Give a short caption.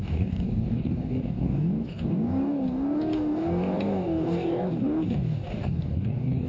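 A Formula Offroad buggy's engine heard from inside the car, its revs rising and falling quickly over and over.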